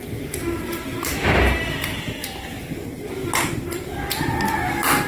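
A stick stirring thick liquid soap in a plastic basin: a few sharp taps as it knocks against the side, with a short slosh about one and a half seconds in.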